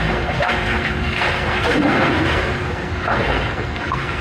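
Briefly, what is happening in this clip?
Water splashing and sloshing as a person swims through a swimming pool.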